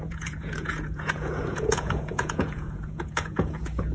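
Cats foraging treats from a plastic puzzle feeder: faint, irregular light clicks and taps of treats and paws against the plastic.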